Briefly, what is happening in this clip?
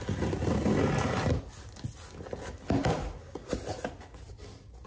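A cardboard shipping box being opened with a knife.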